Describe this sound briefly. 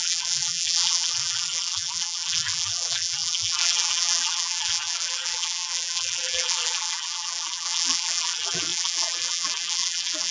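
Tilapia pieces sizzling in hot oil in a karahi, starting suddenly as the first piece goes in. The sizzle flares up again a few times as more pieces are added.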